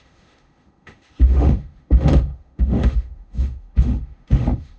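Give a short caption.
Fleshing knife scraping fat from a raccoon hide stretched over a wooden fleshing beam: a few scattered strokes.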